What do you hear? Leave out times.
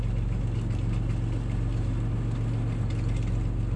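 Fishing boat's engine running steadily, a loud, even low drone with no change in speed.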